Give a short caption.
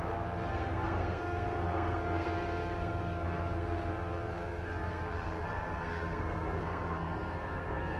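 O.S. 1.20 four-stroke model engine of a radio-controlled P-51 Mustang going to full throttle for takeoff.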